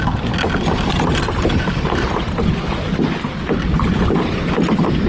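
Low rumble and wind noise on the microphone, with scattered light clicks and knocks, as a vehicle backs a boat trailer down a launch ramp.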